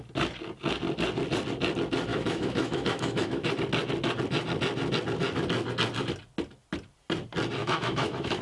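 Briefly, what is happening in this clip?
A sheet of plywood being worked with a tool.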